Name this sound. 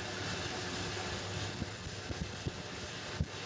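lathe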